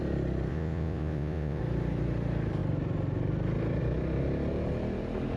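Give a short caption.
KTM motorcycle engine running as the bike is ridden.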